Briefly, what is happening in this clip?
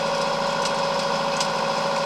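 Ford 7610 tractor's four-cylinder diesel engine running steadily at working revs while it drives a PZ 300 rake rowing up grass.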